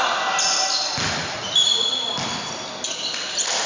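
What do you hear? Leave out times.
Indoor basketball game: a basketball bouncing on the court amid steady overlapping voices of players and spectators calling out, echoing in a large gym hall.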